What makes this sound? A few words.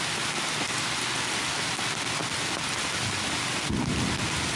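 rain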